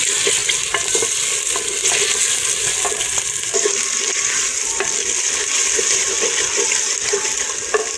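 Chopped onions sizzling in hot ghee in a clay pot, stirred with a wooden spoon that scrapes and knocks lightly against the pot, giving small scattered clicks over a steady frying hiss.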